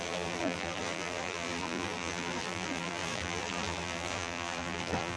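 Heavy rain falling steadily, heard from under an umbrella, with a few sharp louder drops ticking now and then.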